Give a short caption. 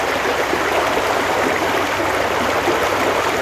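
Trout stream running fast over rocks, a steady rush and splash of water breaking in small white-water riffles.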